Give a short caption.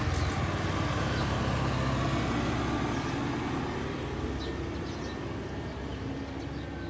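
Road traffic.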